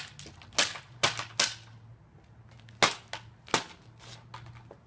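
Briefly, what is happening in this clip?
Sharp cracks and clacks of a plastic Crosman airsoft shotgun being stomped on against asphalt and breaking apart, in four quick bursts of several hits each.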